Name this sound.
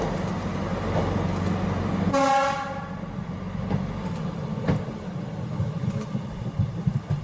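railbus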